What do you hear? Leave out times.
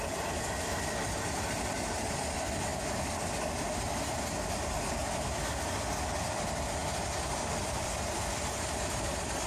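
Freight cars of a long mixed manifest train rolling past close by: steel-coil cars, boxcars and covered hoppers, their steel wheels running on the rails in a steady, loud noise.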